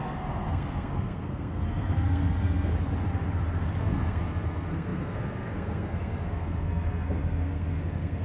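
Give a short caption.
Road traffic on the highway bridge: a steady rumble of passing vehicles.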